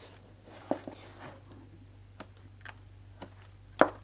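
Sheets of card being leafed through by hand: soft paper rustling with a few light clicks and taps, the sharpest just before the end, over a faint steady low hum.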